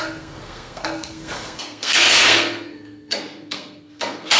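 Cordless drill driving screws into the aluminium gantry beam of a CNC router kit, in several short sudden bursts, the loudest about one and a half seconds in and near the end, with a faint steady hum between them.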